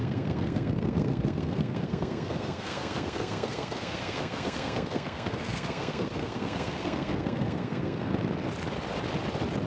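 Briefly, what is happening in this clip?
Strong wind buffeting the microphone: a steady low rumble of noise with no breaks.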